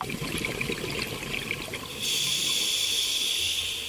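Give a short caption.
Scuba diver breathing through a regulator underwater.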